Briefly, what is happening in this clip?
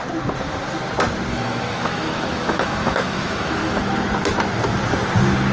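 Plastic body panels of a scooter being handled and fitted back on: about eight sharp clicks and knocks of plastic at irregular intervals, with lighter taps between.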